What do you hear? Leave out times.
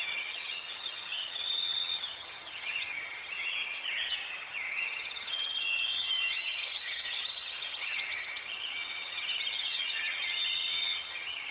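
Many birds singing at once, a dense chorus of overlapping chirps, whistles and trills.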